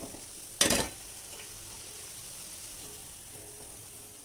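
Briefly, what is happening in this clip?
Banana-stem vadai sizzling as they deep-fry in hot oil in an iron kadai, a steady hiss.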